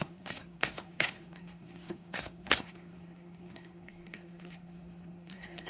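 A deck of oracle cards being shuffled by hand: a quick, irregular run of card snaps and flicks that stops about two and a half seconds in. A steady low hum runs underneath.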